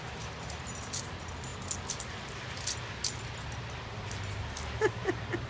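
A puppy's metal collar tags jingling in small clinks as it jumps and snaps at snowflakes, then four short falling whimpers from the dog a little over four and a half seconds in.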